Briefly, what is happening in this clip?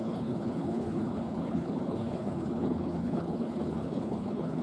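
Keihan electric trains running toward the station: a steady rumble of wheels and motors on the rails.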